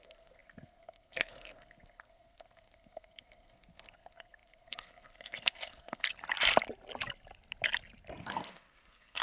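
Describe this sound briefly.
Seawater splashing and sloshing around a handheld camera as a swimmer moves through the water, the camera dipping in and out of the surface. The splashes come at irregular moments.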